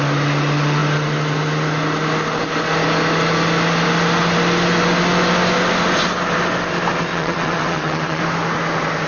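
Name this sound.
car engine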